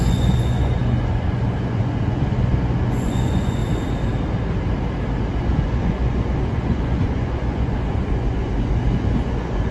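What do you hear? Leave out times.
Class 47 diesel locomotive 47749.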